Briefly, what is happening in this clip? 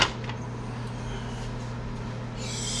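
Fishing rod blank being laid down on a ruler on a wooden bench.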